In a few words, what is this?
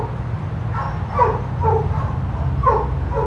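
dog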